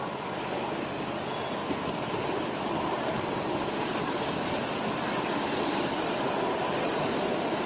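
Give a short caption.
Miniature ride-on train rolling along its track: a steady rumble and rattle of the small cars' wheels on the rails.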